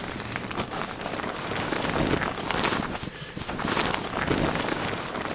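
Rustling and crinkling of nylon tent fabric and inflatable sleeping pads being handled and shoved about, with two sharper swishes about two and a half and three and a half seconds in.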